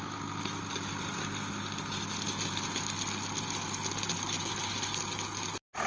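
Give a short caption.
Tractor diesel engine running steadily under load while working a field with a straw-flinging implement.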